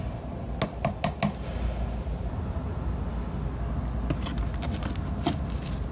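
Four quick, sharp knocks in a row, about a fifth of a second apart, like a plastic hand tool rapped against the rim of a plastic worm-bin tray to shake off compost. A few lighter clicks and rustles follow over a steady low background rumble.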